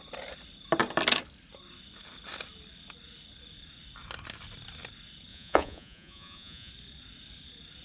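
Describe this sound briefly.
Insects trilling steadily in a high, continuous chorus, with scattered sharp knocks and clanks from thin metal frame poles being handled.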